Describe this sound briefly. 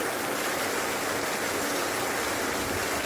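Steady rushing splash of a pond surface aerator spraying water, with a faint motor hum under it. A few brief louder splashes come through.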